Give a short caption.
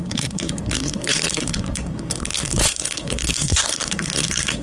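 Crinkly plastic wrapper on a block of red polymer clay being pulled and torn open, a constant crackle of rustling.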